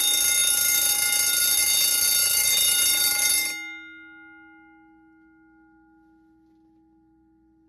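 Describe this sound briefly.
Simplex 4080 10-inch fire alarm bell, rated 24 to 28 volts DC, ringing continuously at a steady loud level with a healthy, clean ring.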